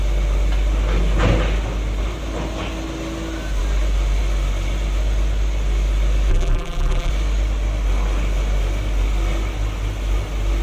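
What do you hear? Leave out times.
Caterpillar 320 hydraulic excavator's diesel engine running with a steady low rumble, with a few sharp metallic clanks.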